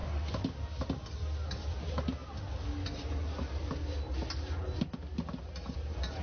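Shredded vegetables sizzling in a steel wok while a metal wok spatula scrapes and clanks against the pan in quick, irregular strokes, over a steady low hum.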